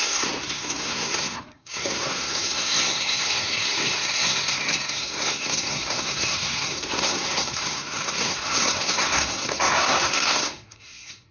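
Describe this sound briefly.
Cordless drill running in repeated bursts, driving a long extension bit deep into the foam-and-fiberglass hull of a boat.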